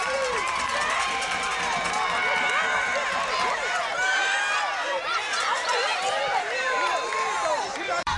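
Crowd of spectators and players cheering and shouting, many voices overlapping.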